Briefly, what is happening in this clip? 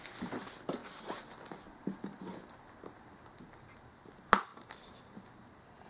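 Rubber intake duct being worked by hand into the plastic airbox of a Keeway RKS125 motorcycle.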